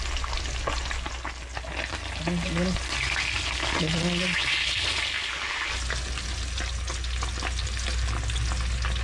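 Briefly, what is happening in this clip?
Fish frying in hot oil: a continuous sizzle with crackles and spits.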